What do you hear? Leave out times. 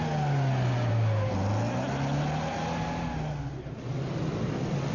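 A car engine revving hard, its pitch rising and falling again and again.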